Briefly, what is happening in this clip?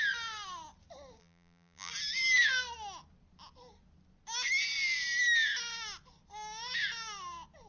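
Baby crying: a string of short cries, each rising and falling in pitch, with brief gaps between them.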